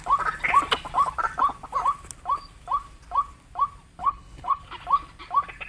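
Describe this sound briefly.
White-breasted waterhen calls.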